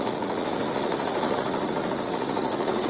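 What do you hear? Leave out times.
Small weeder engine running steadily at a fast even rate, spinning a large 18-inch propeller on a test stand.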